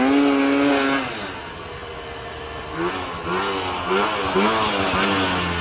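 Snowmobile engine revving: one long rise and fall in pitch near the start, then a run of short throttle blips.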